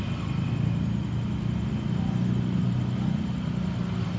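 Steady low jet rumble of a Boeing 737-800's CFM56-7B engines as the airliner flies over, growing slightly louder about a second in.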